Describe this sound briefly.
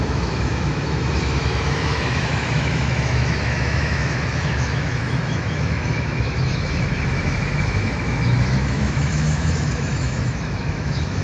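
Street traffic noise: a steady rumble of cars on a road nearby, with faint small sounds over it.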